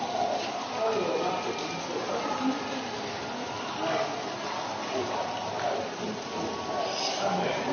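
Shopping-mall ambience: indistinct voices echoing in a large indoor hall, over a steady splashing hiss of water from an indoor fountain.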